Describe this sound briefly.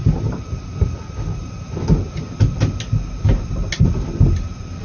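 Irregular knocks, thuds and sharp clicks of hands working with building materials.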